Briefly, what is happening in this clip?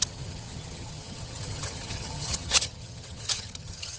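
Dry straw crackling and rustling with sharp snaps as puppies trot over it, over a steady low hum.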